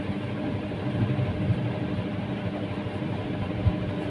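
Steady low hum and hiss of room tone, with a single soft knock just before the end.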